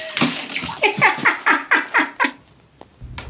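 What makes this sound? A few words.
cat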